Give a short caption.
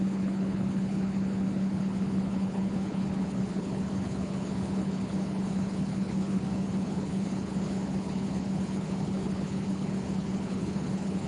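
Steady drone of running machinery with a strong, constant low hum, unchanging in pitch and level.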